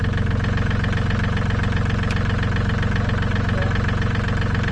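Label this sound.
tractor engine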